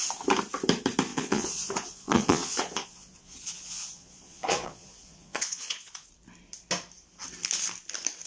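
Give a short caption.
Fine granulated sugar poured from paper bags into a stainless-steel pressure cooker: the paper bags crinkle and crackle, with stretches of hiss as the sugar runs into the pot.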